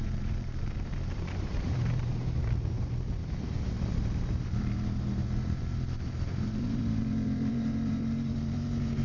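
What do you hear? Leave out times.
Ducati 900SS/CR's air-cooled L-twin engine running under way, with a Staintune exhaust and an opened airbox. Its note climbs as the bike accelerates and falls back several times, over steady wind and road noise.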